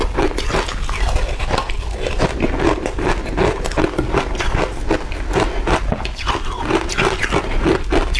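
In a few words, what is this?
ice chewing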